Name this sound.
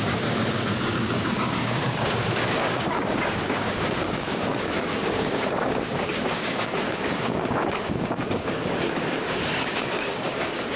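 steam train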